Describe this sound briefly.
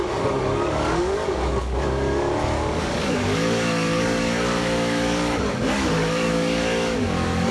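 A 1,000-horsepower Formula Drift car's engine heard from inside the car, held at high revs with repeated sharp dips and climbs as the driver works the throttle through a drift, over tyre noise and squealing as the car slides sideways.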